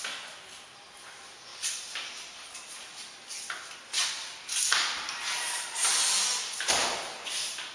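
Footsteps on bare concrete floors echoing in empty rooms, about two a second, with a louder noisy stretch and a low thump about three quarters of the way through.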